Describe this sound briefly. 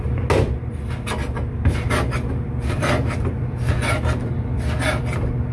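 Kitchen knife working through a humpback red snapper on a cutting board.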